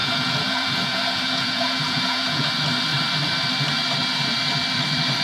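FDM 3D printer running a print: its stepper motors give a steady whine of several tones over a low hum that keeps shifting as the print head moves.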